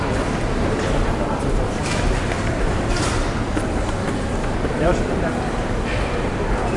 Katowice Dworzec - station walk
walking around, waiting for the train
(Sony PCM D50, DPA4060)